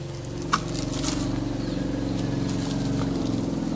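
A steady low hum made of several even tones, with a faint click about three quarters of a second in.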